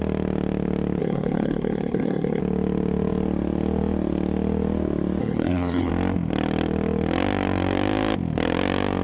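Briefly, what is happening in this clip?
Sport quad (ATV) engine running under way at a steady speed.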